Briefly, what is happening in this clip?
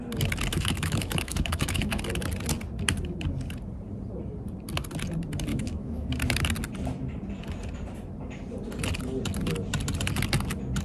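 Fast, continuous typing on a computer keyboard: a dense stream of key clicks with short pauses between bursts.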